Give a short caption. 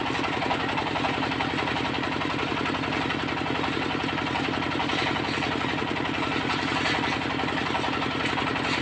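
Diesel-powered circular sawmill running, the engine's steady rapid clatter driving a large circular blade through a teak log.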